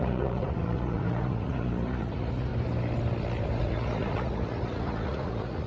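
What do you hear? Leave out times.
Firefighting helicopter flying overhead: a loud, steady drone of rotor and engine.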